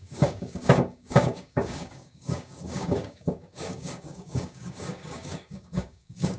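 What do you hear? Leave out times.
Burdock root being scrubbed with a scrubber: repeated irregular rasping, scratching strokes.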